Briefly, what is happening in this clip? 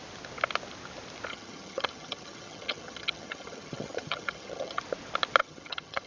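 Underwater crackle of a shallow rocky seabed.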